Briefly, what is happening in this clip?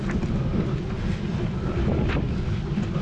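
Mountain bike rolling over a bumpy dirt track at about 13 to 15 km/h, heard from a camera on the rider: a steady low rumble of tyres and wind on the microphone, with frequent short rattles and knocks from the bike over the bumps.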